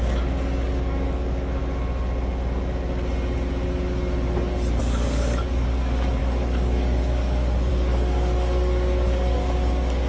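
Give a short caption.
CAT 906 compact wheel loader's diesel engine running steadily while it pushes a grading blade over gravel, with the rasp of gravel scraping under the blade. A few short, louder rushes of noise come through.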